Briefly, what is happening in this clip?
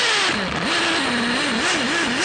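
Kyosho Inferno MP9 1/8-scale buggy's OS nitro glow engine running hard, revving up and down over and over as it is driven.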